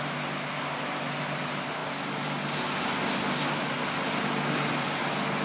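Commercial planetary stand mixer running: a steady motor hum with its beater churning a crumbly mixture in the steel bowl. Light ticks come in over the hum from about one and a half seconds in.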